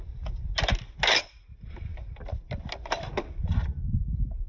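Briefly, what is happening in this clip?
Sharp metallic clicks and clacks from a scoped Springfield M1A rifle being handled at the receiver, over a low rumble.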